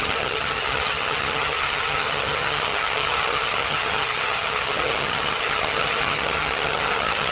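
Natural gas escaping under pressure from a ruptured gas valve and burning as a tall jet of flame: a loud, steady rushing noise that does not let up.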